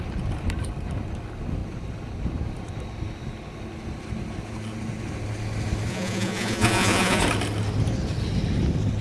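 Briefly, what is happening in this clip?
Chairlift ride with a steady low rumble of wind on the microphone.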